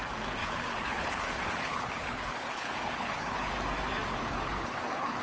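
Steady city road traffic noise, with a bus passing close by.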